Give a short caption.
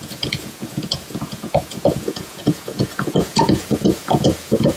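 Screwdriver turning a backstrap screw into a Colt Single Action Army revolver's frame.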